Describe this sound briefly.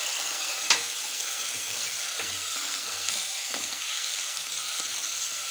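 Baked beans, onion and capsicum sizzling in butter in a pot while a spoon stirs them.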